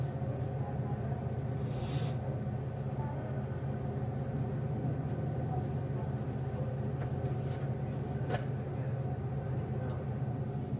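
Steady low hum of a running electric motor, such as a fan, with a short rustle about two seconds in and a few sharp clicks of kitchenware later on.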